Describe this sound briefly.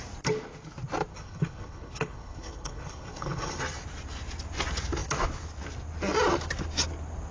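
Hard plastic parts of a Peugeot 207 rear tail light (lens housing and bulb holder) being handled: an irregular string of sharp clicks and knocks with short scraping and rubbing between them.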